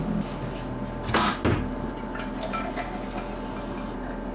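Plastic lid of a Setpower RV60D 12 V portable fridge-freezer shut with two sharp knocks in quick succession. Faint handling sounds follow as a drink is poured into a glass.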